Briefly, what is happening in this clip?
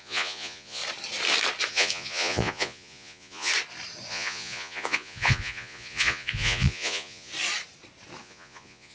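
Stiff nylon stroller fabric rustling and crinkling as it is handled and tucked into place, with small clicks of plastic harness buckles and straps.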